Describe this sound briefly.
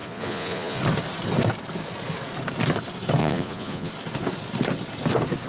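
Automatic car wash heard from inside the car: water spray pattering on the glass and body, with irregular slaps and knocks as the cloth curtains and brushes sweep over the windows and roof.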